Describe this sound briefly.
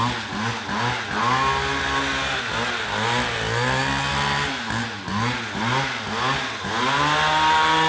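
Mini moto's small petrol engine revved again and again, its pitch rising and falling.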